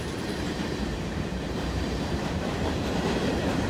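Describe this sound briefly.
Canadian National freight train's covered hopper cars rolling past, their wheels running steadily on the rails.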